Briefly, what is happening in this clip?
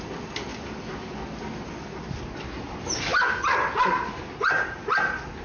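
Caged dogs barking.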